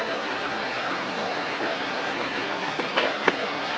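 Steady rushing of a river running high close by, an even noise without pauses. Two light knocks come near the end.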